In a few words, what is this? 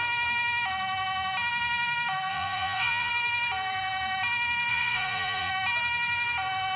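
siren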